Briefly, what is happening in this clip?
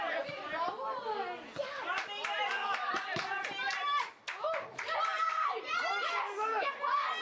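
Voices of footballers and onlookers calling out across an outdoor pitch during open play, with several sharp knocks or claps among them.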